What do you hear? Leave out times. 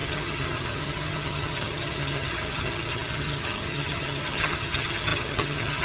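Green pepper strips sizzling as they fry in seasoning in a nonstick frying pan, with a few light clicks of cooking chopsticks against the pan, over a steady low hum.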